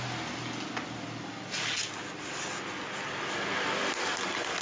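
Handling of a parcel wrapped in plastic packing tape: rustling, a sharp crackle about two seconds in, then a quick run of clicks and crackles near the end as a box cutter is set to the wrapping.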